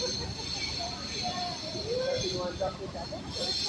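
Background chatter of several people's voices, with a steady high-pitched buzz that comes in about half a second in, fades past the middle and returns near the end.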